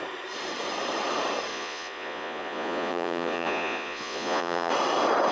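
Hiss on the camera aircraft's crew intercom, with soft rushing swells every second or two, the loudest about four and a half seconds in.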